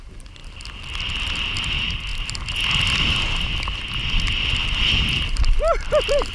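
Snowboard riding through deep powder: wind buffeting the helmet-mounted microphone and snow rushing and hissing under the board, growing louder after about a second as speed builds. Near the end a person gives three short whoops.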